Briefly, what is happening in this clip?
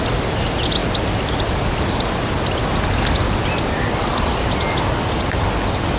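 Small birds chirping in short, scattered calls over a steady low outdoor rumble.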